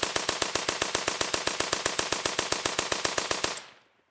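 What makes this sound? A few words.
machine gun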